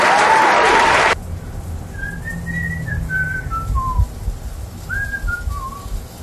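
A loud, noisy passage with a tune cuts off about a second in. Then come two short runs of whistled notes, each stepping down in pitch.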